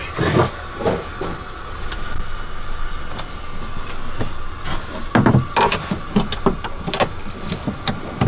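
Clanks and knocks of hand tools and metal driveline parts being worked loose in a Polaris RZR's centre tunnel, with a cluster of sharper knocks about five and a half seconds in.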